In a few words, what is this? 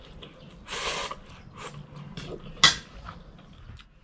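slurping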